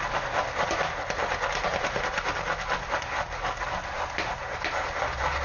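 Shave brush swirling soap lather in a lathering bowl with nubs on its floor: a steady wet swishing with many small crackles and clicks as the lather is whipped up, the lather just starting to build from the first half teaspoon of water.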